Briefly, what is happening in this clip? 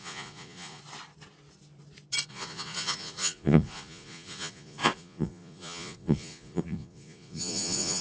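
Hand cleaning of small gun parts: a brush scrubbing and rubbing on metal, with a few sharp knocks of parts on the bench.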